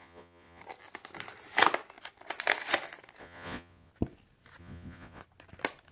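Cardboard-and-plastic blister packaging of a diecast toy car being torn open by hand: paper-backed card ripping and the plastic blister crinkling, with the loudest rip about one and a half seconds in, another run of tearing about a second later, and a few sharp crackles after.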